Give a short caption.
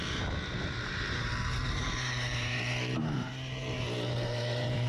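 Powered ice auger drilling through lake ice.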